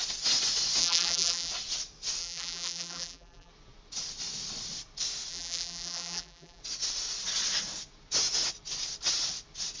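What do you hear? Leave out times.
A series of loud hissing bursts that cut in and out abruptly.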